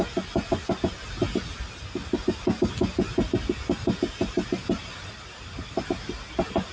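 Oil pastel stick tapped repeatedly on paper to stipple dots of colour: a quick run of light taps, several a second, with a pause of about a second past the middle.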